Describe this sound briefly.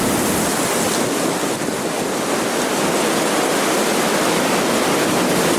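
Strong wind blowing as a steady rushing noise that swells and eases in gusts, partly buffeting the microphone.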